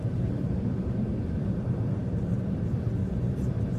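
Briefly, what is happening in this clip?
Steady low road and engine drone inside a moving car's cabin.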